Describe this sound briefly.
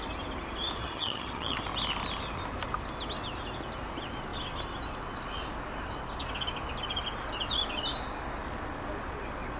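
Several songbirds chirping and trilling on and off over a steady outdoor hiss, with a few short low thumps.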